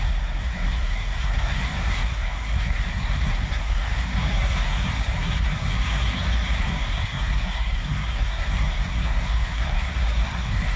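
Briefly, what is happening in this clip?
A car driving at steady road speed: continuous tyre, engine and wind noise with a heavy low rumble.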